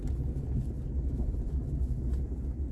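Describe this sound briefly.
Steady low rumble of a car driving, engine and tyre noise.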